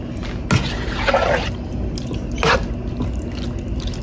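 A plastic spatula stirring raw chicken cubes in oil in a non-stick wok: two sharp knocks of the spatula on the pan, with a brief wet shuffle of chicken in oil between them.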